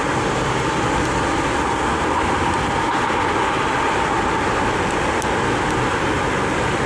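EP2K electric passenger locomotive and its train approaching slowly, with a steady running noise of the locomotive and the wheels on the rails. A few faint clicks come about two and a half and five seconds in.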